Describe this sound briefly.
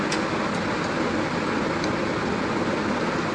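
Steady hiss of lit gas stove burners, with a few faint clicks.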